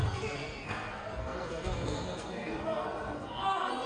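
A squash rally in an echoing court: the ball is struck and thuds off the walls, with shoe squeaks on the wooden floor, and then the point ends. Voices can be heard.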